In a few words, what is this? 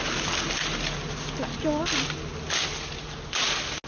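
knife chopping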